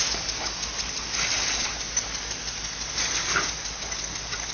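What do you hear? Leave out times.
Lawn sprinkler spraying water: a steady hiss with a rapid, even pulsing, and a few brief louder splashes as the dog bites into the spray.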